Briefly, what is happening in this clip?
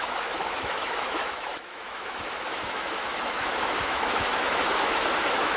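Steady rush of running, splashing water, as from a pool's spa spillover and bubblers.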